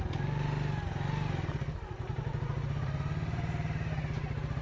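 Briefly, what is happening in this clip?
Motorcycle engine idling with an even low pulse.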